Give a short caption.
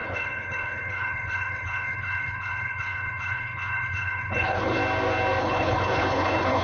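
A railroad crossing bell rings rapidly while a CN diesel freight locomotive's air horn sounds the grade-crossing signal, long, long, short, long, over the low rumble of the engine.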